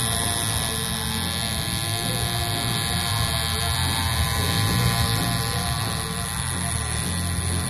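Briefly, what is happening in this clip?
Tattoo machine running with a steady electric buzz.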